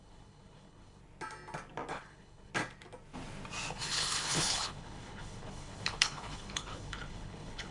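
Plastic labware being handled on a bench: a few sharp clicks as plastic tubes are set into a wire rack, then a plastic petri dish rubbing across the bench for a second or two about three seconds in, with a few light clicks as its lid is lifted off. A steady low hum runs underneath.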